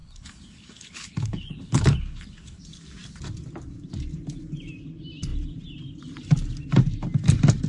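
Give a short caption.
Small birds chirping over and over.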